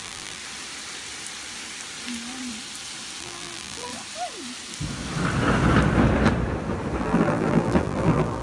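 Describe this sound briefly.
Rain and hail falling in a steady hiss.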